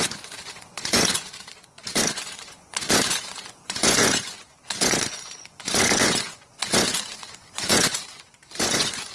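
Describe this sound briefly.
Snapper gas string trimmer pull-started over and over.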